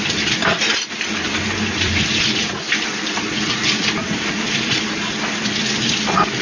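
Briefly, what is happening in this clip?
Kitchen tap running into a stainless steel sink while dishes are washed, with glass and utensils clinking.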